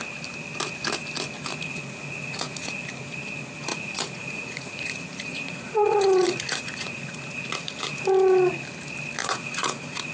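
Raccoon crunching dry kibble pellets, a run of sharp, irregular crunches. Two short hums break in about six and eight seconds in.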